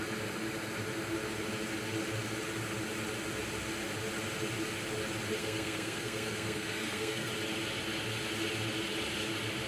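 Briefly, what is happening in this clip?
Hot air rework station blowing steadily onto the fluxed logic board.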